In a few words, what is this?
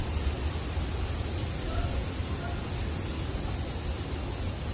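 cicadas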